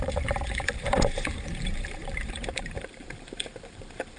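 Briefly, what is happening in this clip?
Underwater sound through a camera's waterproof housing.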